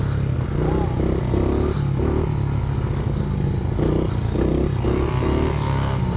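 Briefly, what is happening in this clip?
Small 70cc pit bike engine held at steady throttle through a long wheelie.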